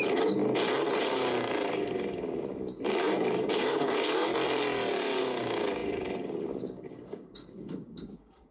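Car engine revved hard through two vertical straight-pipe exhaust stacks, in three long loud revs, the last dying away about two-thirds of the way in. A few sharp crackles follow as it falls off, then it goes quiet.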